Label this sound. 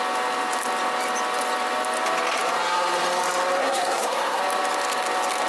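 plastic sheet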